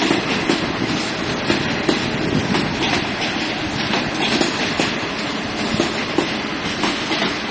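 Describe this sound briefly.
Passenger coaches of a locomotive-hauled train rolling past, a steady rumble of wheels on the rails with clacking over the track.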